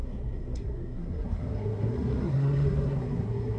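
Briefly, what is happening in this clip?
Mercedes-Benz O 530 G Citaro articulated bus running, heard from on board.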